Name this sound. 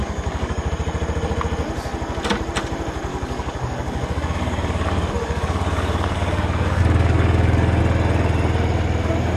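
motorcycle engine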